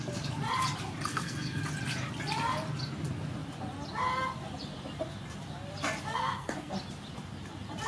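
Chickens clucking, short calls recurring every second or two.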